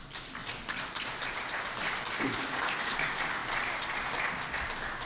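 Audience applause: many people clapping, starting suddenly just after the start and going on steadily, in greeting of an award recipient whose name has just been called.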